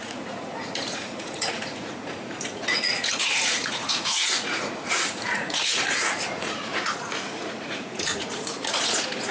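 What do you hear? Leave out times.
Spoons clinking and scraping against glass bowls and plates, mixed with people crunching and chewing crisp velpuri shells, in irregular bursts.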